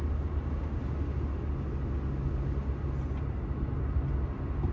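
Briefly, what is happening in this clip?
Road noise of a car driving, heard from inside the cabin: a steady low rumble of tyres and engine that swells and eases a little with speed.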